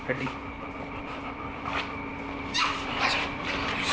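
A dog gives a brief whimper near the start, then a louder scuffling, rustling noise comes about three seconds in, over a steady low hum.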